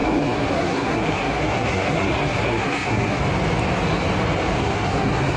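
Steady mechanical hum with a constant rushing noise, unchanging throughout and with no speech.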